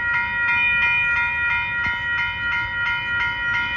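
Railroad grade crossing warning bell ringing in rapid, even strokes, each a clang of several bright tones: the crossing signal is active because a train is approaching.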